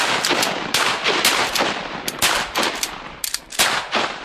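Duck hunters' shotguns firing a rapid volley: many overlapping blasts in quick succession from several shooters, each with a short ringing echo, the last about four seconds in.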